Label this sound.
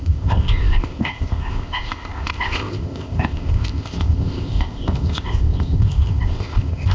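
bird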